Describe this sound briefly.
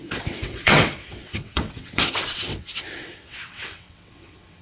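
Hard plastic knocks and thunks, irregular and sometimes in quick runs, as the 2017 Chevy Silverado's plastic upper radiator cover is handled and set into place.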